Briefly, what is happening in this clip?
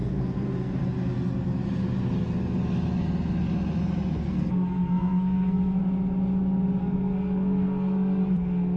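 Lamborghini SC63 race car's twin-turbo V8 running at steady revs, a strong engine note that drifts gently up and down in pitch.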